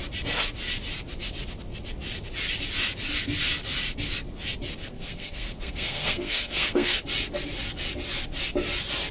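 Paintbrush brushing coating onto the inside of a steel motorcycle fuel tank: a faint, quick, irregular run of scratchy brush strokes.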